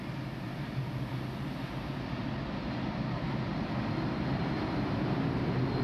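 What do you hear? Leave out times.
RailAdventure class 139 electric locomotive passing.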